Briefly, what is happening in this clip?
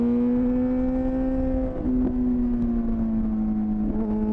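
Suzuki GSX-R1000's inline-four engine under way.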